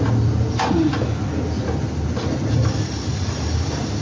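Minced meat sizzling as it is fried in a nonstick frying pan, stirred with a spatula that scrapes the pan. A sharp clack of the spatula on the pan about a second in, and a knock near three seconds.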